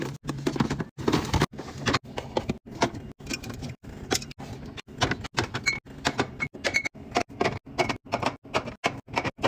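Items being packed into a refrigerator: a quick, irregular run of clicks, taps and knocks as bagged produce, glass bottles and cans are set into the drawer and onto the shelves, with a few short ringing clinks past the middle.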